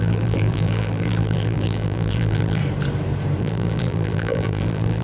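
A steady low hum with faint handling noise as thick cream is squeezed from a carton into a plastic blender jar, and two short sharp clicks near the end.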